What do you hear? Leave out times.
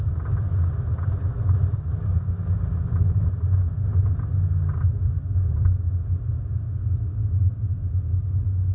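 Hyundai Coupé's 1.6-litre 16-valve four-cylinder engine running steadily at easy parade pace, a constant low drone with no hard revving.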